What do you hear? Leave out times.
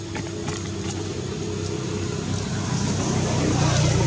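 A motor vehicle passing by.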